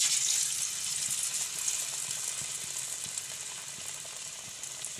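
A slice of bread coated in gram-flour batter goes into hot oil in a kadhai and starts sizzling suddenly and loudly, the sign that the oil is hot enough for deep-frying. The sizzling then eases gradually.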